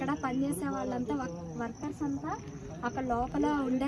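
A woman talking, with a faint, steady, high-pitched insect chirring underneath.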